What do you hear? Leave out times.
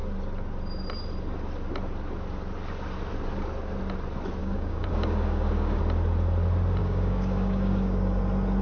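A vehicle's engine and road noise.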